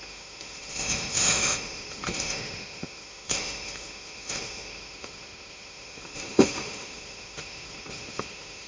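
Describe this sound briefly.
Insects chirping steadily in high thin tones.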